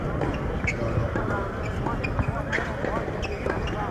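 A tennis ball bounced again and again on a hard court, a string of sharp taps about two a second, as a player prepares to serve. Faint voices sound in the background.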